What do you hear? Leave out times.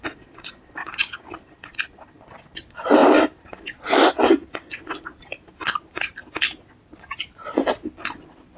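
Close-miked chewing of a meal of fish curry, fried fish, rice and salad: a steady run of small wet clicks and crackles, with about five louder crunchy bites along the way.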